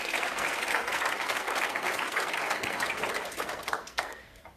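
Audience applauding, dying away about four seconds in with a few last single claps.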